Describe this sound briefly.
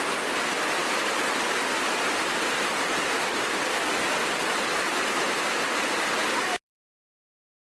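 Steady rushing of a waterfall, an even roar of falling water.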